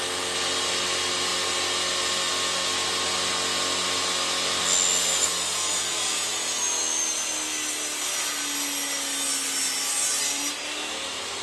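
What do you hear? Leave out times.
Table saw switched on, spinning up and running steadily.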